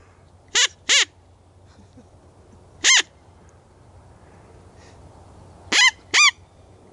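Coyote call imitating coyote yips: five short, sharp barks, each rising and falling in pitch, two in quick succession, one a couple of seconds later, and another quick pair near the end, over faint open-air background.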